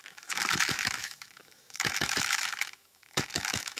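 Loose granular bonsai substrate tipped out of a tilted ceramic bonsai pot, clattering onto a tub as many small hard clicks in three spells with short pauses between.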